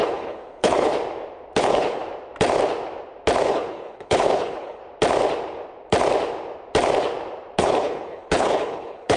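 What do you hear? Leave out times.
Sig Sauer M17 9mm pistol fired in steady, unhurried semi-automatic fire.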